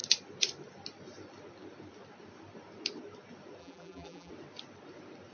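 Small, sharp clicks of hard plastic toy parts being folded and snapped into place on a Bakugan Geoforge Dragonoid piece (Montrapod): a quick cluster in the first second, then single clicks about three and five seconds in.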